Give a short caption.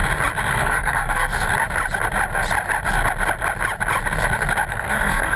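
Car engine running steadily at low speed, picked up by a camera mounted low on the moving car, mixed with rumble and irregular crackling from wind and road.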